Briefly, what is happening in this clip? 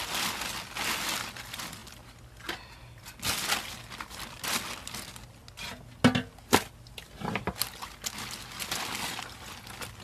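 Gloved hands working wet kimchi in a plastic bag: the plastic crinkling and the cabbage squelching in its brine, with liquid pouring and dripping as it is scooped out with a steel bowl.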